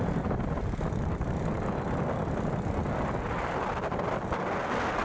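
Wind rushing over the microphone from a moving vehicle, over a steady rumble of road and engine noise.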